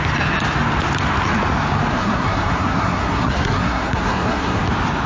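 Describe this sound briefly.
Outdoor pickup basketball: a basketball bouncing now and then on a hard court, with a few scattered knocks and players' voices faint in the distance, over a steady low background rumble.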